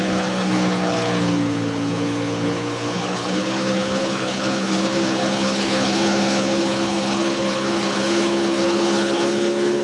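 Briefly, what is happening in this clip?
Small-block Chevy V8 of a 4x4 pulling truck held at high revs under full load while dragging a weight-transfer sled, its pitch rising and dipping a few times.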